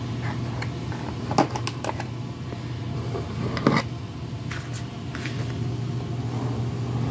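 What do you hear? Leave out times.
Hands opening a duct-taped cardboard box among tissue paper: rustling, crinkling, taps and scrapes of cardboard and paper, with a few louder handling noises. A steady low hum runs underneath.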